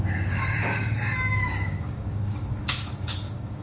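A rooster crowing once: a single drawn-out call of about two seconds. About two and a half seconds in, a single sharp click follows.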